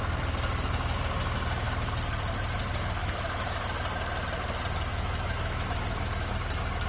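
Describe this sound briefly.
John Deere 2240 tractor's three-cylinder diesel engine idling steadily.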